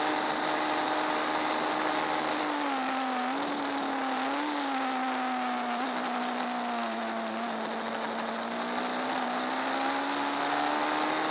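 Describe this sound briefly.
Hyper Pro Racer race car's engine heard on board, running hard the whole time.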